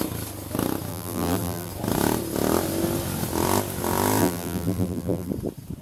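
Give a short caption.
An ATV engine running off to one side, its pitch rising and falling as it is revved.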